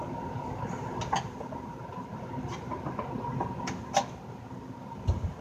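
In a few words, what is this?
screwdriver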